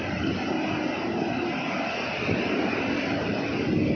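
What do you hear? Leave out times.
Small waves breaking and washing up a sandy beach, with a steady engine drone in the background.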